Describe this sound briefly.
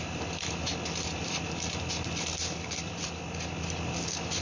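Scissors snipping through corrugated cardboard in a long run of irregular cuts with sharp clicks, over a steady low hum.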